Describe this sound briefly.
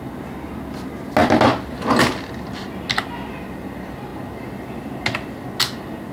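Computer keyboard keys pressed slowly, one at a time.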